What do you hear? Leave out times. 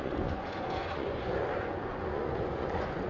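Inline skate wheels of a group of skaters rolling over an asphalt street: a steady rolling rumble.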